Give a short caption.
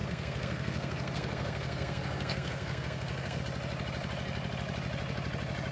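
Single-cylinder diesel engine of a Kubota two-wheel walking tractor running steadily while the tractor pulls a disc plough through grass.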